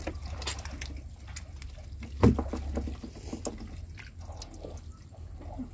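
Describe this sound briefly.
Small fish being picked by hand out of wet mud and dropped into a plastic tub of fish.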